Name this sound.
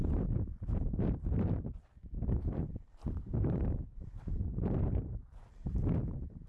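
footsteps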